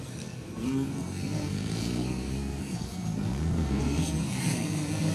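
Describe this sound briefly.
Several dirt bike engines revving on a motocross track, their pitches rising and falling over one another.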